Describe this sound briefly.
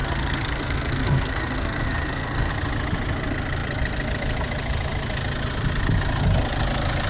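Opel Mokka's 1.7 CDTI four-cylinder turbodiesel engine idling steadily, heard close up in the open engine bay, with a few brief low thumps.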